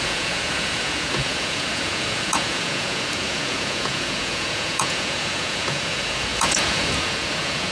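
Computer mouse clicks over near-silent room tone: single sharp clicks about two and four and a half seconds in, then a quick double click near the end.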